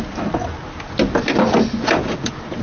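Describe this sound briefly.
Metal wiper linkage and spindle parts of an Opel Kadett D clicking, knocking and rattling as they are handled and fitted into place, in a quick, irregular run of clicks.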